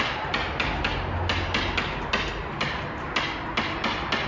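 Pen tip tapping against an interactive whiteboard as words are handwritten: a series of sharp, irregularly spaced clicks, roughly two a second.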